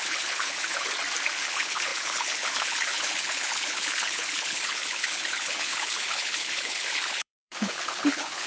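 A small waterfall trickling and splashing down wet rock ledges: a steady rushing hiss with fine droplet splashes. The sound cuts out for a moment about seven seconds in.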